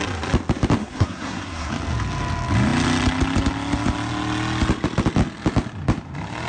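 Mega truck's engine running hard at high revs, its pitch rising about two and a half seconds in. Two bursts of sharp cracks and pops come through, about half a second in and again near the end.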